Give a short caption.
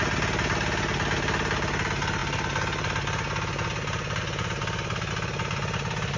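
Single-cylinder air-cooled 173 diesel engine of a walk-behind rotary tiller running steadily while tilling soil.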